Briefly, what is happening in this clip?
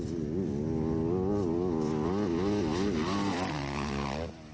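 Motocross dirt bike engines revving hard and backing off the throttle over a series of short clips.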